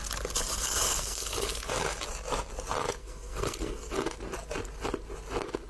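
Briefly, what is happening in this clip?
Hard ice being bitten and chewed close to the microphone: dense, rapid crunching all through.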